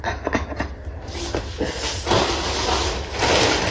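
Plastic shopping bag rustling and crinkling as it is handled, after a few light knocks in the first second.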